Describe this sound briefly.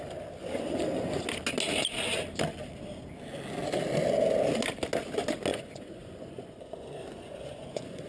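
Skateboard wheels rolling over concrete, broken by frequent sharp clacks of boards popping, landing and crossing cracks.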